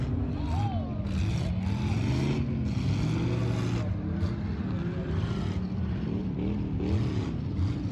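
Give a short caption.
Several enduro race cars' engines running hard around a dirt oval. Their pitch rises and falls again and again as the cars accelerate, lift and pass.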